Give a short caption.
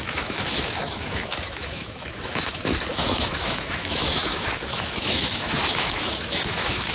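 Dry leaves and twigs rustling and crackling on a forest floor as a wristwatch on a cord is dragged through the leaf litter, with footsteps in the leaves.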